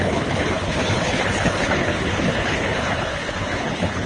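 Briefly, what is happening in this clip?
Steady wind buffeting the microphone over the wash of small surf breaking on the beach.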